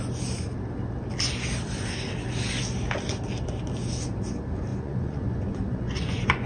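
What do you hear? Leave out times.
Pages of a paperback photobook being turned by hand.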